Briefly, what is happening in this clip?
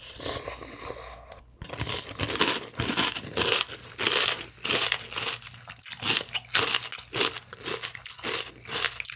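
Close-miked chewing of crispy flake cereal in milk.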